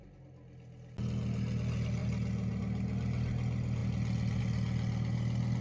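Lamborghini Huracán's V10 engine idling, a loud, steady drone that cuts in suddenly about half a second in after the tail of a rev dies away.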